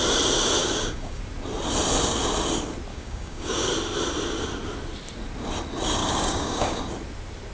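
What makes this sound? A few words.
breathing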